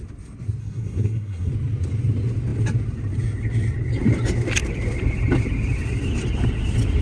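JR West 207 series electric train pulling away and accelerating: a low running rumble swells about half a second in, and from about halfway the traction motors add a whine that climbs steadily in pitch, with scattered clicks from the wheels on the track.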